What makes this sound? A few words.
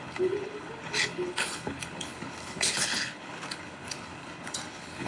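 cutlery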